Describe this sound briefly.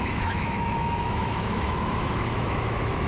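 Go-kart engine heard from on board, running steadily with its pitch dipping and rising as the kart slows for corners and speeds up again.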